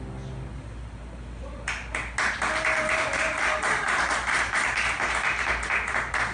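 The last held chord of the accompaniment dies away. About two seconds in, a small audience starts applauding, with quick, distinct claps that keep going.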